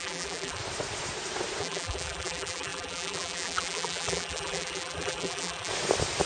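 Steady rushing hiss of wind across the microphone, with a few brief soft knocks near the end.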